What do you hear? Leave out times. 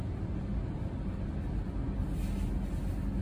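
Steady low rumble of a car driving on icy, slushy pavement, tyre and road noise heard from inside the car.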